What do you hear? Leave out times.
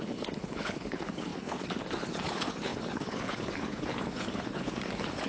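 A group of horses galloping together: a dense, continuous drumming of many hooves on the ground.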